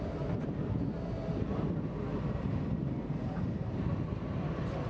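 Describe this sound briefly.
JCB backhoe loader's diesel engine running steadily as it works its digging arm and bucket, with a few short knocks from the working gear.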